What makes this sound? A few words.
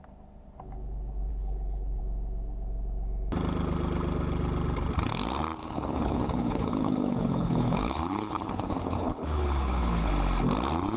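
car exhaust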